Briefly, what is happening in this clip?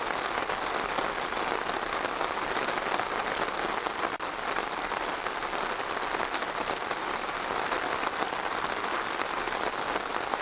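Steady rain falling on trees, an even hiss with no breaks.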